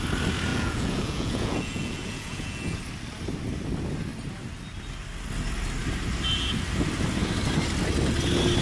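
City bus running along a street, with engine rumble and road noise heard from on board. The rumble eases in the middle and builds again later.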